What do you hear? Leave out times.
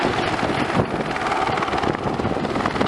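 Eurocopter AS350B3 single-turbine helicopter hovering close by: a steady, dense rotor beat with a faint high turbine whine over it.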